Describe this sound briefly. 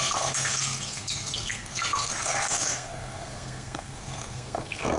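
Rice being rinsed in a metal pot under a running kitchen tap, with water splashing into the pot and the grains being swished by hand.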